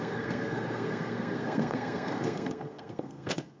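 Handling noise from an iPad being fumbled near its microphone: steady noise that drops away a little before three seconds in, with a knock a little under two seconds in and a sharper pair of knocks near the end.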